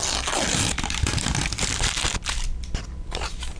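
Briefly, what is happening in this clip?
MacBook Pro packaging being opened by hand: paper pull tabs and the laptop's paper wrap are torn and peeled, with rustling cardboard and light taps between.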